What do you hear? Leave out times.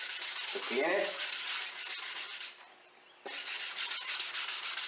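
Rapid rubbing strokes of a rag wiping down the face of a pickleball paddle with mineral spirits, cleaning the surface before it is painted. The wiping comes in runs with short pauses, and there are two brief squeaks.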